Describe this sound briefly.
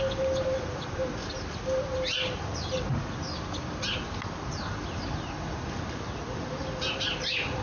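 House sparrows chirping: short, sharp chirps coming in scattered clusters.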